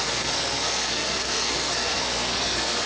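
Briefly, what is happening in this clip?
Steady, unchanging mechanical noise, a dense hiss with a low hum underneath, with no starts or stops.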